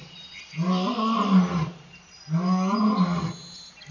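Lion roaring: three long calls about a second each, evenly spaced, the third cut off at the end.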